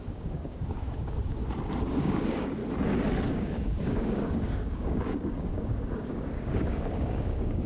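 Wind buffeting an action camera's microphone while snowboarding downhill, a steady rumble, with the hiss of the snowboard sliding over snow swelling up from about one and a half to five and a half seconds in.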